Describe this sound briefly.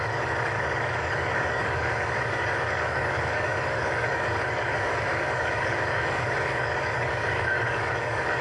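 Single-engine propeller plane's engine and propeller running steadily in flight, a constant drone heard from inside the cockpit.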